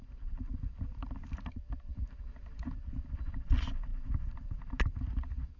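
Wind buffeting a body-worn camera's microphone as a low, uneven rumble, with a few sharp knocks from the paraglider harness, risers and carabiners close to the microphone, the loudest a little past halfway.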